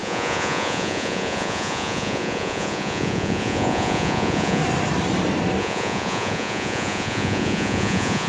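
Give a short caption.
Florida East Coast Railway intermodal freight train's double-stack container cars rolling past close by: a steady, loud rumble and rattle of steel wheels on the rails.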